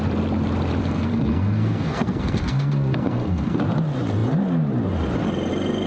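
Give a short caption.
Personal watercraft (jet ski) engines idling and revving as the craft drive onto and off a floating dock, with water splashing.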